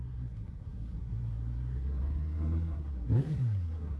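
Suzuki Hayabusa's inline-four engine running through a Scorpion aftermarket exhaust at low speed, its pitch creeping up gently. About three seconds in comes a sharp throttle blip that rises and drops back within half a second.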